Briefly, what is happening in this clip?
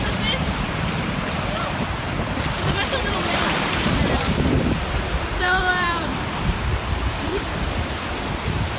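Ocean surf washing up the beach, with strong wind rumbling on the phone's microphone.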